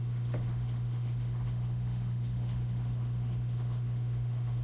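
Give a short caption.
A steady low electrical hum.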